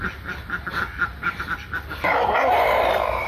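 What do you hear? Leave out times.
Flock of chickens clucking in long, rapid runs of short calls.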